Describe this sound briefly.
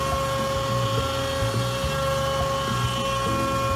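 Makita compact router spinning at a steady high-pitched whine as the CNC's end mill cuts into pine.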